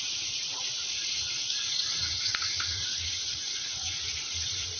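Sliced bitter gourd and onions frying in oil in a pan, a steady sizzle as the karela cooks down toward done.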